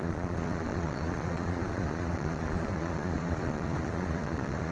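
Creek water rushing steadily, an even, unbroken noise.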